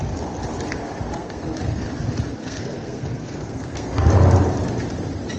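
Steady low rumble echoing inside a brick railway tunnel, with a louder low surge about four seconds in.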